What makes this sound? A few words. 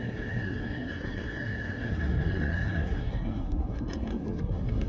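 fishing reel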